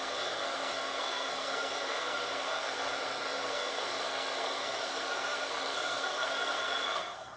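Corded electric heat gun running steadily, blowing hot air to shrink heat-shrink tubing over a soldered wire joint. It is a steady rush of air with a faint fan whine, and it is switched off near the end.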